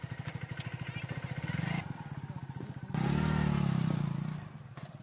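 Hero HF Deluxe's single-cylinder four-stroke engine running with a quick, even firing beat, then revved up about three seconds in and held for a moment before dropping back.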